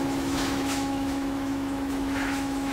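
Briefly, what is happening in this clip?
A steady hum held at one pitch, with fainter overtones, over a faint hiss and a few soft swishes.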